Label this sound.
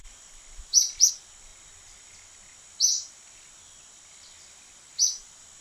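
bird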